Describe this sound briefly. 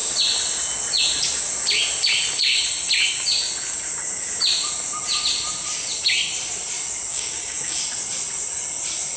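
Tropical rainforest ambience: a steady high-pitched insect drone.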